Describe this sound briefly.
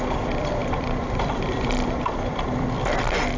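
Steady wind and road noise from riding a bicycle along a city street, with traffic behind it and a low hum that comes and goes.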